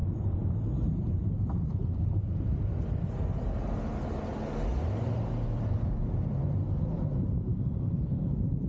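2023 Chevrolet Camaro SS's 6.2-litre V8 engine running under way, with road rumble. About four and a half seconds in, the engine note rises and then holds steady at the higher pitch.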